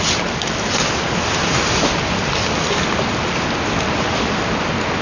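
Steady noise of heavy rain and wind in a storm, with a few short sharp ticks and rustles over it, the loudest about half a second in.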